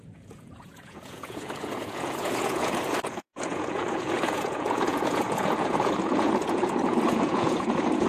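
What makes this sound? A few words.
water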